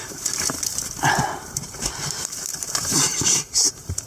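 Loose rocks and dry mud clods scraping and knocking together as a person moves through them by hand, with many small sharp clicks and knocks.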